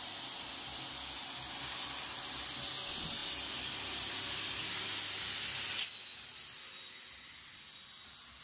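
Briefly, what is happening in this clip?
Electric air pump running and blowing air through a hose to inflate an inflatable boat: a steady high whine with rushing air.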